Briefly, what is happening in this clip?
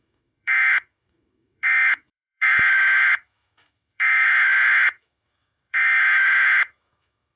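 Emergency Alert System SAME data tones: six buzzing bursts.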